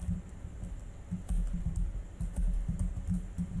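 Typing on a computer keyboard: irregular keystrokes coming in short runs.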